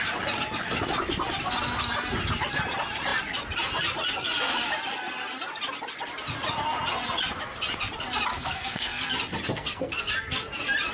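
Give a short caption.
A flock of chickens clucking and calling together, many birds overlapping continuously, with scattered clicks and rattles.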